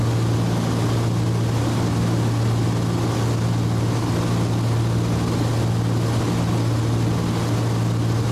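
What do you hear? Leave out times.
Cabin drone of the Cessna T303 Crusader's twin turbocharged six-cylinder Continental engines and propellers in flight at climb power, a steady low hum with a faint slow throb.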